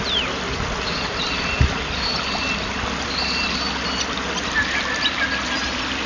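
Shallow floodwater running steadily across a road and spilling over the edge of the bitumen, a continuous trickling rush. Faint high whistles sound through it, and there is a single brief thump about one and a half seconds in.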